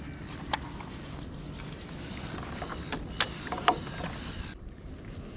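Wind rumbling on the microphone, with a handful of light clicks and knocks from handling gear and fish on a plastic kayak deck. The sharpest clicks come about three to three and a half seconds in.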